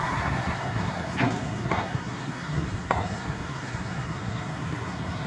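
Rotary piling rig's diesel engine running steadily, with a whine that fades out about one and a half seconds in, while the steel reinforcement cage is lowered on its rope into the bored pile. Three sharp knocks come between about one and a half and three seconds in.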